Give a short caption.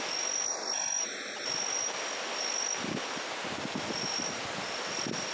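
Wind gusting over the microphone, with a high steady insect call running underneath and a few light clicks.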